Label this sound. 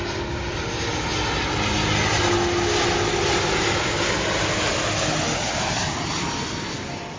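airplane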